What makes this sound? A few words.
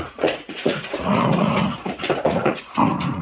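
dog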